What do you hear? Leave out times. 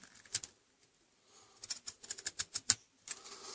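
Victorinox Solo pocket-knife blade slicing through a cucumber onto a cutting mat: faint crisp clicks and taps.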